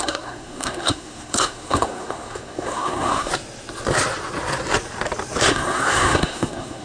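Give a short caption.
Cardboard box being folded by hand: irregular sharp clicks from the creasing flaps, with soft rustling between them.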